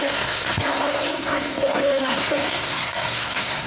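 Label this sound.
frying fish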